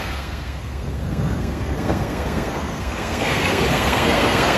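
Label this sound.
waves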